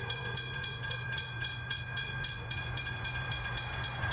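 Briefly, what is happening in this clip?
Level crossing bells (Westinghouse hybrid bells) ringing with rapid, evenly repeated strokes while the crossing is activated and the boom gates are lowered for an approaching train.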